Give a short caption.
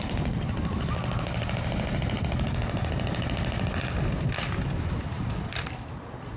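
Small decorated dump truck's engine running as it drives slowly by, its exhaust giving a rapid, even rattle of pulses over a low rumble.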